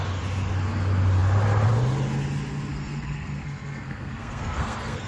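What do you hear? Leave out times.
Road traffic passing close by: several vehicles go past.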